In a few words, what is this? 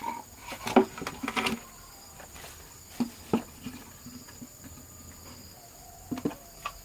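hammer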